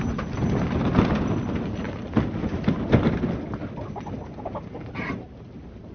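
Wheeled chicken coop pulled over a gravel lane: wheels and boots crunching on the stones and the frame rattling, fading as it moves off. Hens inside cluck, with a short call near the end.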